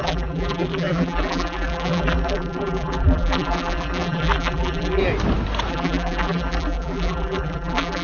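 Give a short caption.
Quad scull under way at a steady stroke rate.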